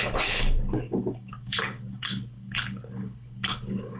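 A small candy package being opened by hand: a rustle in the first second, then about five short, crisp crackles spread over the next few seconds, with a low steady hum underneath.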